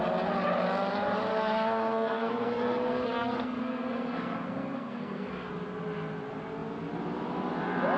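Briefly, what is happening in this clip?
A pack of race-prepared saloon cars running hard, several engines at once, their pitches rising and falling as the cars accelerate and pass.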